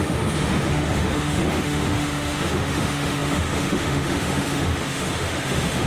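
Small motorboat's engine running steadily at cruising speed, with a rushing wash of wind and water over it.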